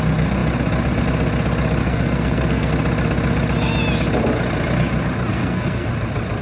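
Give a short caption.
Ostrówek backhoe loader's diesel engine running with a whine over it while the backhoe arm is worked.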